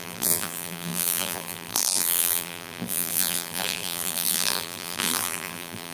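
Papers and a binder handled on a tabletop: a sheet slid and set down, with two sharp clacks about half a second and two seconds in, then a few lighter taps.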